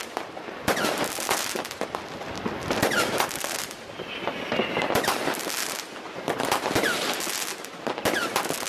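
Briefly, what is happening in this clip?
Fireworks rockets and firecrackers going off continuously in a dense, irregular barrage of bangs and crackling.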